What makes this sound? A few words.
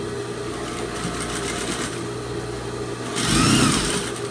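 sewing machine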